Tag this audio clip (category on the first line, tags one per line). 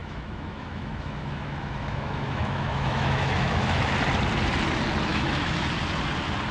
Sound effects > Vehicles
driving
combustionengine